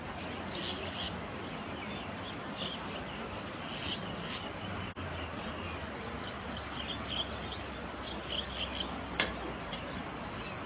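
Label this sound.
outdoor ambience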